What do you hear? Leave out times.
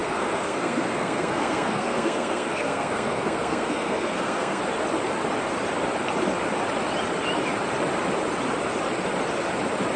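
A fast, shallow river rushing steadily over a stony bed.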